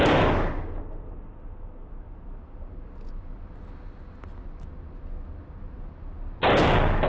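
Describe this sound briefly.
AR pistol (Franklin Armory lower, Radical Firearms upper) firing seven shots on an indoor range, each echoing off the walls.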